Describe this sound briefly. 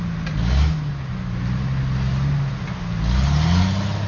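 Engine of an off-road 4x4 rig climbing a rocky trail, revved up and down several times.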